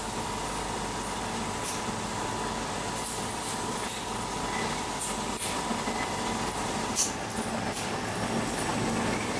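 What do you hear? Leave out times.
Laser glass-cutting machine running while it cuts a 1.1 mm ITO glass sheet, its head traversing the bed: a steady machine hum with a faint steady tone and light scattered ticks.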